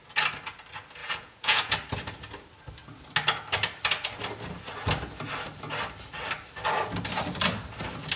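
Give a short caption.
Handling noise of yellow Romex cable being pushed through a connector into the bottom of a steel breaker panel box.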